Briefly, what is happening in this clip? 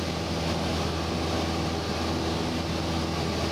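Cessna 172 Skyhawk's piston engine and propeller running steadily in level flight, heard from inside the cabin.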